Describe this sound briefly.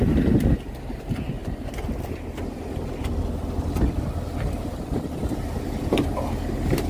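Steady low rumble of a fishing boat under way, its engine and the wind on the microphone, with scattered clicks and knocks.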